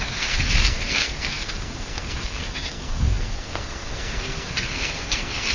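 Paper tissue rustling and rubbing over a rubber remote-control keypad, with small clicks and a few dull knocks from parts handled on a silicone work mat.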